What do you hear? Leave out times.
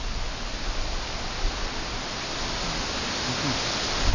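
Wind buffeting the microphone in uneven gusts over a steady outdoor rushing hiss.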